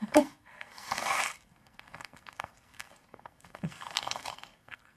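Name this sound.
crisp packet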